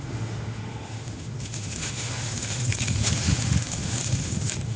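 Dry sand-cement lumps crumbled in the hands, giving a gritty crunching and crackling that starts about one and a half seconds in.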